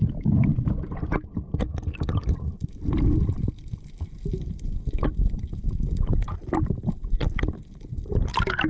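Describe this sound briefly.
Water splashing, sloshing and gurgling heard from underwater as a freediver swims at the surface and dives, coming in irregular rushes.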